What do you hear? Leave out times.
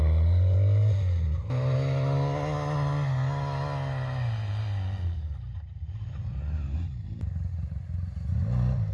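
ATV (quad bike) engines revving up and easing off again and again while riding.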